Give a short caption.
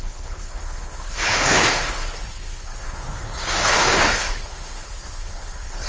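Small, gentle waves breaking and washing up a sandy beach.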